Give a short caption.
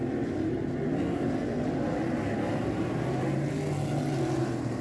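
A field of 360 sprint cars' V8 engines running laps on a dirt oval, several engines at once, their pitch rising and falling as the cars accelerate and lift.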